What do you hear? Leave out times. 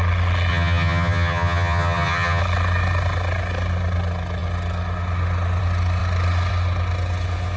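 Guimbal Cabri G2 light piston helicopter hovering low and settling onto the pad: a steady low rotor beat over the hum of the engine and shrouded tail rotor.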